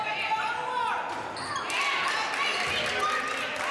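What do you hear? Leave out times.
A basketball dribbled and bouncing on a hardwood gym floor during live play, with players and spectators shouting and talking, all echoing around a large gym.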